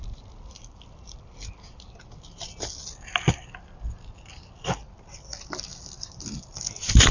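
Plastic irrigation tubing and fittings being handled: scattered light clicks and rustles, with one louder knock about six and a half seconds in.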